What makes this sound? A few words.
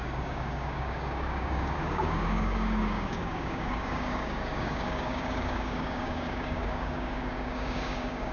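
bus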